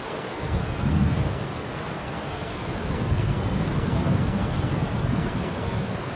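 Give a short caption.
Steady rain falling.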